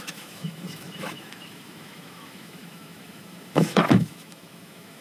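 A car sun visor and its vanity-mirror cover being handled: a few light plastic clicks, then two sharp clacks close together about three and a half seconds in as the visor parts snap shut.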